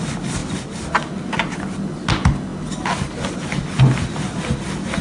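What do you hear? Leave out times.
Wooden rolling pin rolling naan dough on a floured plastic board: a soft, steady rubbing as the pin rolls back and forth, with scattered sharp knocks as the pin meets the board.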